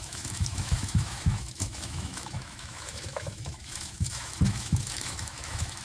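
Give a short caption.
Gloved hand mixing and tossing thin noodles with chopped vegetables and chili sauce in a stainless steel bowl: wet squelching with many dull thumps.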